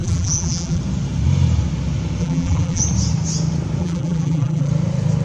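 A low, steady engine hum, with short high-pitched squeaks every second or two.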